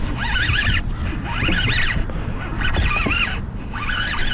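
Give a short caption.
Fishing reel being cranked in about seven quick whirring bursts while a hooked fish pulls against the bent rod.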